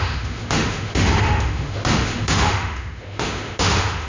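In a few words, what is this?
punching bag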